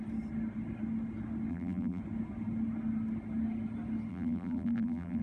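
Cabin sound of a Boeing 777-300ER taxiing, heard inside the cabin: its GE90 turbofans at idle give a steady hum that swells slightly in strength, over the low rumble of the airliner rolling on the taxiway.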